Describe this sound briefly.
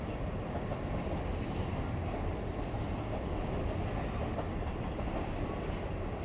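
Freight cars of a CSX mixed freight train rolling past: a steady rumble of steel wheels on rail.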